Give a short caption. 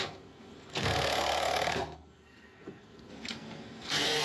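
Cordless drill with a right-angle bit attachment driving self-drilling screws through a pine furring strip into a metal ceiling rib. It runs in three short bursts.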